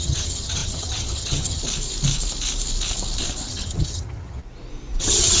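Small hobby servo motors whirring as they sweep their horns, with a rapid pulsing chatter of about five pulses a second. Near the end comes a short, louder burst of high hiss.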